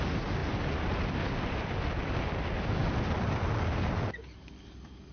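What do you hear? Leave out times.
GR7 250 two-stroke enduro motorcycle engine running under way with wind noise.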